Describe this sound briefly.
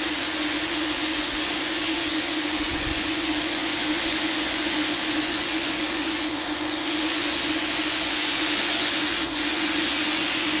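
Paint spray gun with an air hose and paint cup spraying a dresser top.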